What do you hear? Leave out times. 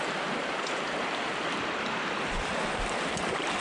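Steady rushing of a shallow creek flowing over riffles.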